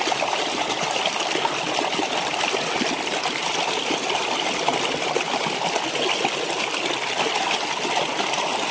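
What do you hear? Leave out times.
Shallow rocky stream flowing over stones: a steady rush and trickle of running water.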